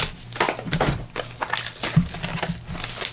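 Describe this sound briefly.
Trading-card boxes being handled and opened: plastic wrap crinkling and cardboard rustling and scraping, with a few sharp taps as the boxes are set down or knocked.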